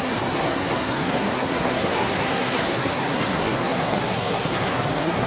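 Steady rushing of a waterfall cascading over rocks.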